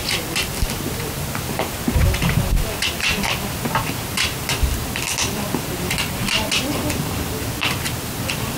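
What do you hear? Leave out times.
Kitchen knife cutting and peeling the firm rind off pumpkin slices.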